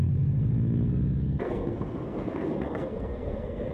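A Subaru WRX STI's turbocharged flat-four engine running low and steady as the car pulls away. About one and a half seconds in, it cuts abruptly to the steady rolling rumble of skateboard wheels on asphalt, with a few light clicks.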